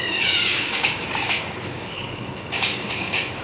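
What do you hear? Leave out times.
Skewb puzzle being turned by hand: its plastic pieces click with each twist, in irregular clusters of sharp clicks.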